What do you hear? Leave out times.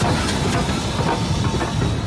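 BR Standard Class 4 2-6-4 tank steam locomotive 80151 arriving with a hiss of steam.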